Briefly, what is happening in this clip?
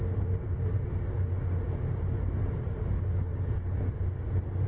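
Amtrak passenger train running along the line, heard from inside the rear car.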